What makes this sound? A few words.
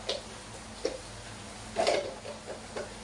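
cookware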